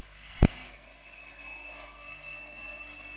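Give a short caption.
Electric hand mixer running steadily with a thin high whine as its beaters whip eggs in a glass bowl.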